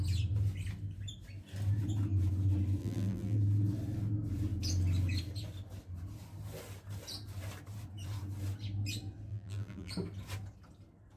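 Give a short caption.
Brush strokes scrubbing a cement-based waterproofing coat onto a concrete floor slab: repeated short, scratchy strokes.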